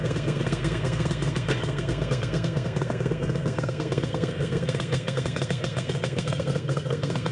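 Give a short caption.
Yamaha RD350's air-cooled two-stroke parallel-twin engine running steadily at low speed as the bike is ridden slowly, with no sharp revving.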